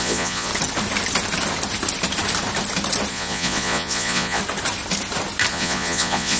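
Rain falling: a steady hiss with many small drops pattering irregularly, one sharper drop tick about two-thirds of the way through.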